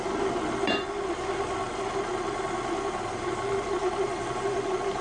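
KitchenAid Classic Plus stand mixer running steadily, its flat beater creaming butter and sugar in the steel bowl. A brief knock comes about half a second in.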